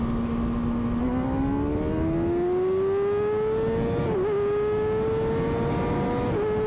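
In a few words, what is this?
motorcycle engine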